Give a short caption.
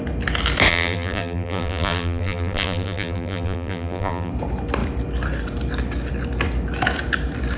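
Belgian Malinois chewing and crunching a beef rib bone: irregular cracks and crunches of bone between the teeth.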